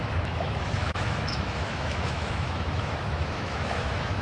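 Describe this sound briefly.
Small waves washing steadily against a sandy beach, with wind rumbling on the phone's microphone.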